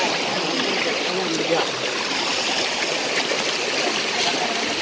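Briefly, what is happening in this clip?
Shallow river running over a flat rock bed: a steady rushing of water, with faint voices now and then.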